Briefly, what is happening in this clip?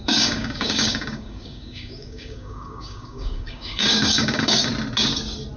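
Metal spatula scraping the stainless steel wok and knocking against the bowl as the cooked filling is scooped out, in short clattering strokes with pauses between.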